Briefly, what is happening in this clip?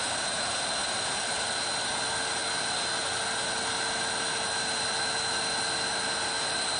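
Hoover WindTunnel 3 High Performance upright vacuum switched on.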